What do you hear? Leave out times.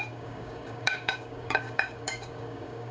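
A stainless steel pot knocking and scraping against a ceramic bowl as cooked food is tipped out of it: about a dozen sharp, irregular clinks, each with a short ringing tone, over a steady low hum.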